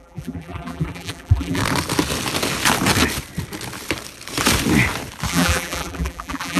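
Plastic stretch wrap being pulled and torn off by hand, loud irregular crinkling and rustling that starts about one and a half seconds in.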